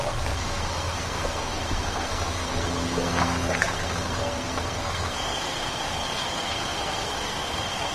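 Woodland ambience beside a creek: a steady hiss of running water with insects. A low hum fades out about halfway, and from then on a thin, steady high insect tone sounds.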